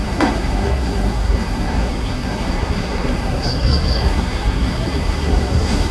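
Outdoor ambience: a steady low rumble, a single click about half a second in, and three quick high bird chirps near the middle, over a faint whistle that slowly rises and falls.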